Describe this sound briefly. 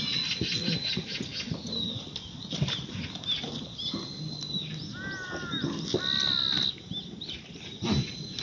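A herd of Korean black goats bleating on and off.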